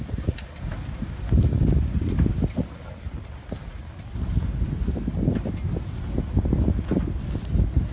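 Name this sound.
wind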